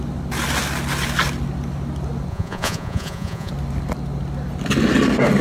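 Rustling and crinkling from items being handled on a table close to the microphone, with a single click partway through and two sharp knocks near the end.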